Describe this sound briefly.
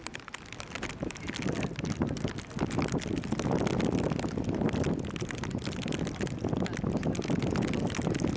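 Mostly people talking close to the microphone, with outdoor background noise.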